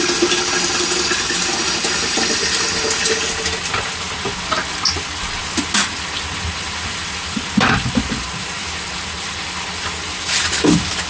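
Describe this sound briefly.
Kitchen noises.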